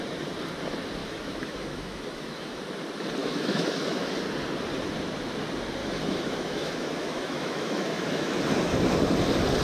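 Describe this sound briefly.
Sea waves washing against a rocky shore in a steady surf, swelling louder several times as waves break, with wind buffeting the microphone.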